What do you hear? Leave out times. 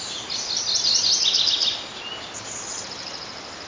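Birdsong.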